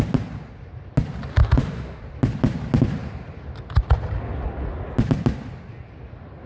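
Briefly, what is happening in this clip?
Firework display: a rapid, irregular run of loud bangs from aerial shells bursting.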